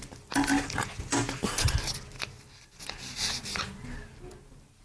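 Scissors snipping open a plastic jelly snack packet: a sharp click at the start, then several quick clicks and snips, followed by soft rustling of the plastic wrapper as it is handled.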